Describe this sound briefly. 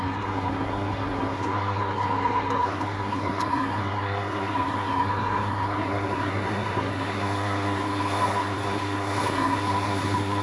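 Train rolling past, wheels clicking over rail joints with steady rolling noise.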